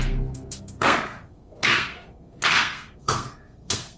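A long-handled floor broom slapped hard against a tiled floor, about six sharp smacks roughly every three-quarters of a second, each ringing briefly in the tiled room.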